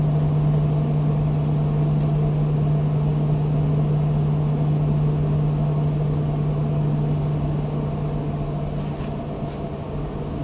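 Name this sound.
blower door fan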